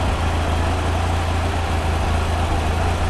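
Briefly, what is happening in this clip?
Engine of a big-tyred 'Bars' all-terrain vehicle running steadily with a low hum.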